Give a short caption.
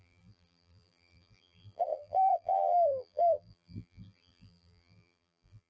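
Spotted dove cooing.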